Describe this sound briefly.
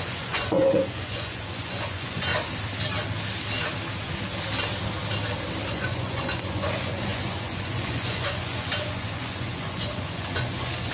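Stir-frying in a wok: green peppers and sliced meat sizzling steadily in hot oil while a metal spatula scrapes and taps against the pan.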